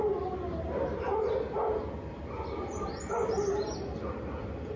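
A dog barking in short yips, several times about a second apart. A bird chirps briefly near the middle.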